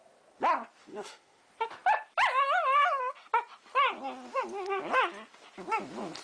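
Small terrier making play noises: a string of short barks, yips and growls, with a longer wavering, warbling whine-growl about two and a half seconds in.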